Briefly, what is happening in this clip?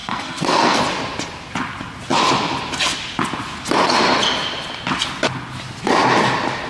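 Tennis rally.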